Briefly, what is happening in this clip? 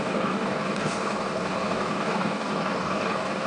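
Lorry's diesel engine idling steadily.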